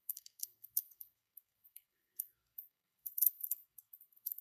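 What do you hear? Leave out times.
Small hard plastic clicks and rattles from 3D-printed mechanical counter parts being handled and fitted together.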